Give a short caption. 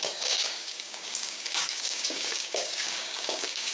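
Wooden spoon stirring thick red-pepper kimchi seasoning paste in a stainless-steel bowl: irregular wet squelches and scrapes.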